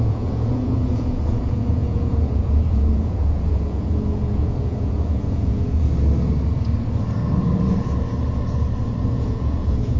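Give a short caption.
Electric tram riding on its rails, heard from inside: a steady low rumble of wheels on track.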